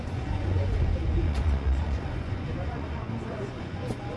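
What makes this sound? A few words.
vehicle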